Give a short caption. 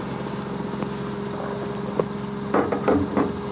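An engine idling with a steady hum.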